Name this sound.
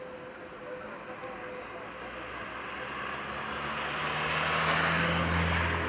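tram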